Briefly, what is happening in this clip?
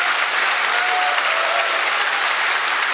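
A large indoor audience applauding steadily and at length, a long ovation for a speaker at the podium.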